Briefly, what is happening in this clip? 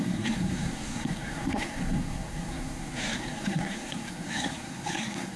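A small hooked pike thrashing and splashing at the surface as it is reeled in on light spinning tackle beside an inflatable kayak, with water lapping.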